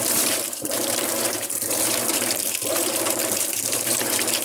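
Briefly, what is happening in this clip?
Whirlpool top-load washing machine filling with water while its agitator churns the clothes.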